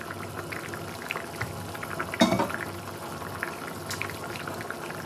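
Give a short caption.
Pot of mung bean porridge bubbling on the hob, with a few sharp clinks against the pot.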